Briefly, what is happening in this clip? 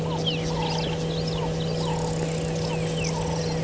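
Bush birds calling: many short high chirps and whistles.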